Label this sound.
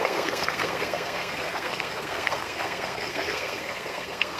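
stream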